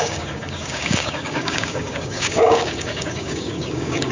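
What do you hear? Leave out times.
A dog barking.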